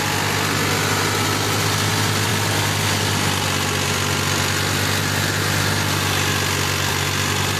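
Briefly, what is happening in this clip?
New Holland Ghazi tractor's diesel engine running steadily.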